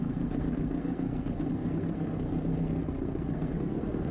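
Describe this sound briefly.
Vintage boat's engine idling at low speed while the boat manoeuvres.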